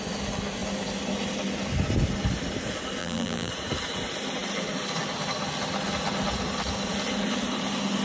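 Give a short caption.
Single-disc rotary floor machine running, its brush scrubbing a wet, foam-covered rug: a steady motor hum over an even wet scrubbing noise.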